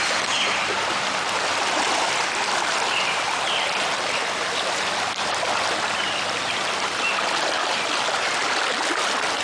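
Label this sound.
creek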